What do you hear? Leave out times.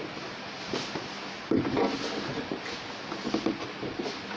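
Hands and white rope knocking and tapping on a tabletop and a pole while a knot is tied: irregular taps and thumps with rope handling between them.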